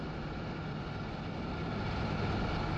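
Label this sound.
motorcycle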